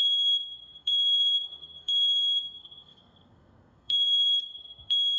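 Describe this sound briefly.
Smoke detector alarm sounding on its push-to-test button.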